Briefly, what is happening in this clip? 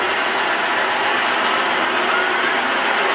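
Articulated lorry hauling a fairground trailer down a hill and passing close at low speed: a steady diesel engine and running-gear noise.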